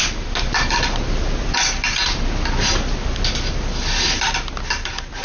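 Wire bore brush on a cleaning rod scrubbing back and forth through a 12-gauge Remington 870 shotgun barrel: faint scraping with irregular metallic clicks and taps.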